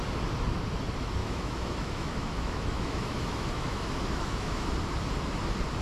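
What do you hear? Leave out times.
Steady rush of water pouring through dam spillway gates and churning in the fast current below.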